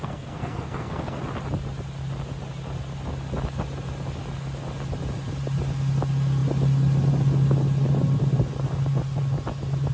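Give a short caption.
A small motorboat's engine running with a steady low hum under the rush of wind buffeting the microphone.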